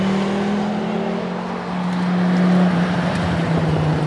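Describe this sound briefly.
Audi ur-Quattro rally car's turbocharged five-cylinder engine revving hard and passing by at speed, its pitch climbing under acceleration and dropping at each gear change, again and again across several passes.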